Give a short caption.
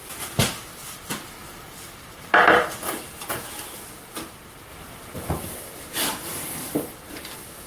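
Scattered knocks and clicks of a plywood board being laid on a table saw top and clamped down with one-handed trigger bar clamps.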